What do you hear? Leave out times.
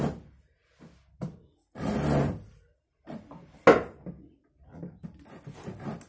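Scattered short handling and mouth sounds.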